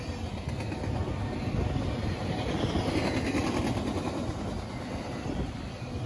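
Double-stack container well cars of a freight train rolling past, a steady rumble of steel wheels on the rails that swells a little in the middle.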